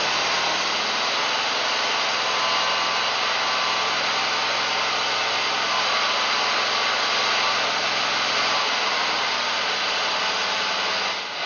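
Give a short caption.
Scag Tiger Cub zero-turn mower engine running steadily just after a cold start in a freezing shop, having sat unused for a month.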